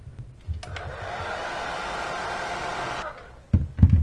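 A handheld hair dryer runs steadily for about two and a half seconds, starting and stopping abruptly, blowing hot air on a phone to soften the adhesive under its back glass. Two loud thumps follow near the end.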